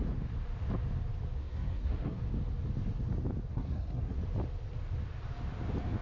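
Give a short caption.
Strong wind buffeting the microphone on a moving bike: a loud, steady low rumble, with scattered faint clicks over it.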